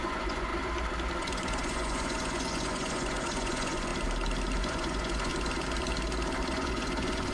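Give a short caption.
A few clicks.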